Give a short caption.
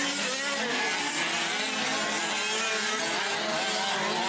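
A pack of gas-powered 1/5-scale RC off-road trucks racing, their small two-stroke engines revving up and down over one another in a continuous buzz.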